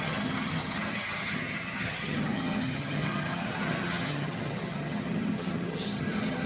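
Vintage motocross motorcycle engines revving hard, the pitch climbing and dropping again and again with throttle and gear changes.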